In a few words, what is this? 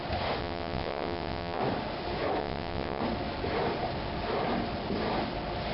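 pet hair remover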